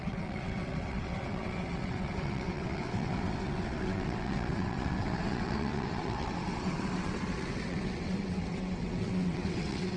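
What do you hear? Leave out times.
A large farm machine's engine running steadily: a constant low hum over broad mechanical noise.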